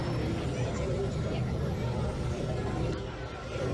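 Outdoor crowd ambience: people talking in the background over a steady low rumble.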